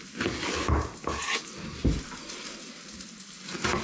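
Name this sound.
frying pan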